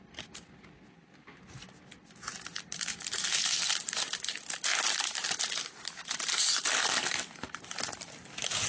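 Foil wrapper of a Topps baseball card pack being torn open and crinkled by hand, in several bursts of crackling from about two seconds in. A low thump comes near the end.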